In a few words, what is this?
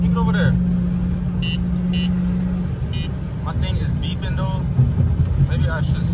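car engine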